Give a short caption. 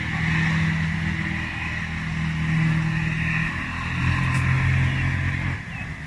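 Low engine hum that swells and fades several times.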